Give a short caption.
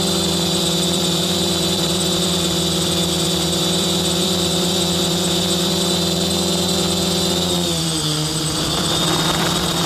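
Quadcopter's electric motors and propellers whining steadily in flight, heard from on board.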